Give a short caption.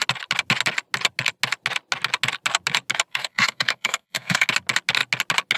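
Fine-tip pen tapping dots onto sketchbook paper while stippling.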